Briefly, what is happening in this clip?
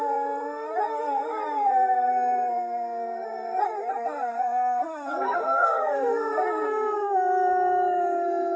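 Several wolves howling together in chorus: long, overlapping howls at different pitches, each gliding up and down.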